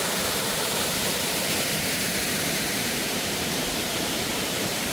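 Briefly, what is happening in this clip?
A waterfall's steady rush of falling water, an even wash of noise with no pauses in the flow.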